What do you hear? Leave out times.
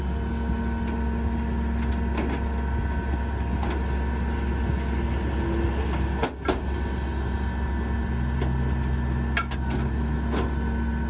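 Leach Sanicruiser rear-loader garbage truck's engine and hydraulics running steadily as it hoists and tips a steel dumpster into the hopper, with a few sharp metallic clanks.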